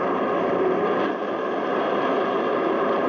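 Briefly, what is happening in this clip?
Yaesu FRG-8800 shortwave receiver tuned to 10140 kHz, its speaker giving a steady jumble of static and distorted, overlapping signal: an intermodulation product of Chinese shortwave broadcast stations.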